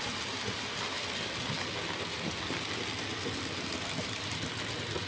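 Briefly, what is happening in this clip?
A model railway steam locomotive and its train of coaches running past on the layout's track.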